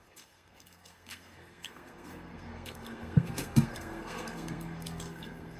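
Close-up eating sounds: scattered wet mouth clicks and smacks of chewing, with fingers working rice on plates, and two soft low thumps a little past halfway.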